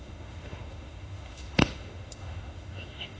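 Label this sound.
foam sword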